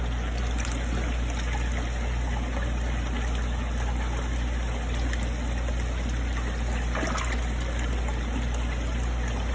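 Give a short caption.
Fish-tank water trickling steadily, with a low steady hum underneath and a few faint ticks.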